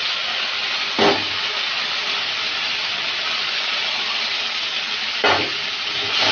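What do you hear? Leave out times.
Masala paste sizzling in oil in a metal kadai while it is fried down.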